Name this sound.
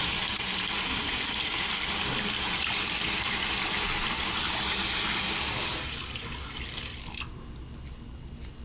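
water tap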